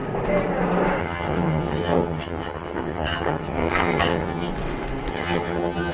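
Background clatter: scattered light clinks and knocks over a steady low hum, the loudest pair about four seconds in.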